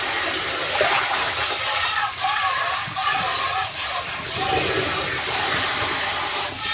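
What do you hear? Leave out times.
Sauce and vegetables in a frying pan on a gas burner sizzling and bubbling hard as the liquid boils down.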